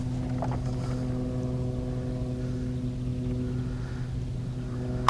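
Steady low electric hum with a few fainter higher tones, from an electric trolling motor running at constant speed. A single sharp click near the end.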